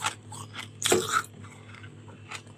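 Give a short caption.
Freezer frost being scraped off the frosted inner wall by hand and crunched in the mouth.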